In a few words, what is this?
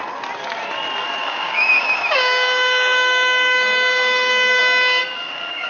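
horn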